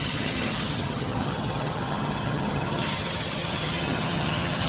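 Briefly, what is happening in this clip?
Pneumatic cylinders and valves on an automatic pail filling and lid-pressing machine: a sharp click.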